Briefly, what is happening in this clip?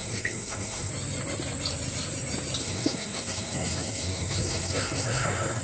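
A steady, high-pitched drone of insects runs without a break. Scattered light clicks and taps come over it, from the piglets' trotters on the concrete floor and the sow eating from her trough.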